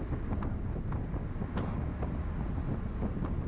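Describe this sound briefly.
Porsche Boxster's flat-six engine and wind noise over the open cockpit while driving with the top down.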